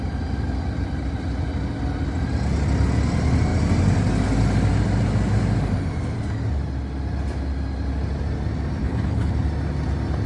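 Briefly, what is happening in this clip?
City bus engine heard from inside the cabin.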